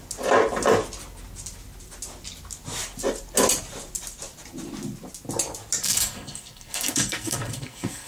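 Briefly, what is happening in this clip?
Two beagles sniffing and snuffling.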